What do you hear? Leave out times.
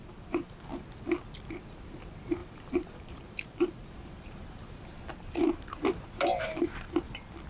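People chewing and crunching food eaten by hand.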